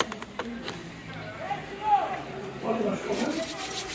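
Men's voices calling and shouting across an open football pitch, the loudest shout about two seconds in. A few sharp clicks come in the first second.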